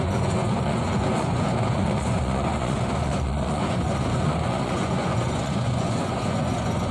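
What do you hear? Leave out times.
Manila LRT Line 1 electric light-rail train running at speed, heard from inside the car: a loud, steady rumble of the train on its rails.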